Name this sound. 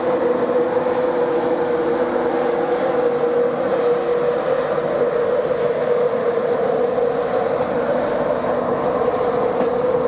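train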